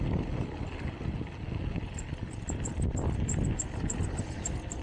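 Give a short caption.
A bike rolling over a rough off-road track, making a continuous rumbling and rattling noise with uneven knocks.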